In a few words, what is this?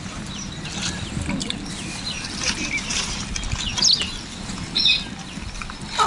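chicken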